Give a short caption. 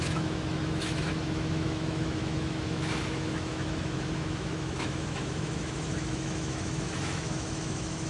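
Steady mechanical hum.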